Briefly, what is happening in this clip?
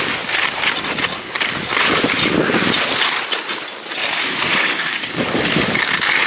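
Skis sliding and scraping over snow: a continuous crackling hiss that rises and dips in loudness several times.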